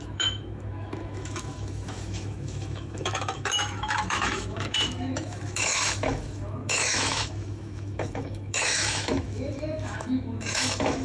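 Metal spoon stirring a thick mawa, sugar and dry-fruit filling in a metal vessel: a short ringing clink near the start, then irregular scrapes against the vessel's side from about three and a half seconds in.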